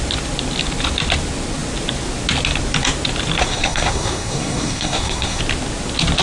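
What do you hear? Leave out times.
Typing on a computer keyboard: short runs of rapid keystrokes with brief pauses between them.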